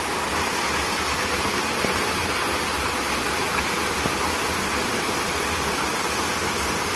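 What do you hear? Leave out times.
Steady rush of a rocky mountain stream spilling over small cascades, with two very brief dropouts in the sound.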